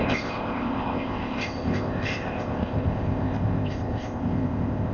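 Autorack freight train cars rolling past on the rails, a steady rumble of wheels with a few short wheel squeals in the first couple of seconds. The sound eases as the last car draws away.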